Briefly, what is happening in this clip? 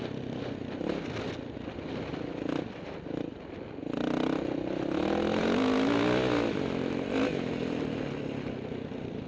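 Yamaha dirt bike engine revving up and down over and over while riding, with sharp knocks and clatter now and then from the bike going over rough, rocky ground.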